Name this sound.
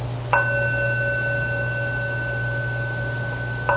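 bell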